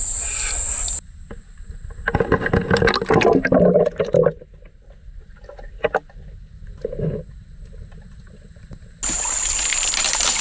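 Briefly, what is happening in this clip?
A kayak being handled and paddled on a small creek: knocks against the hull and water sloshing, in several short clips cut together.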